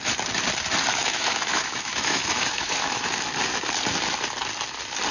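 Plastic crinkling and rustling as a diamond painting canvas under its clear protective film is handled and smoothed flat.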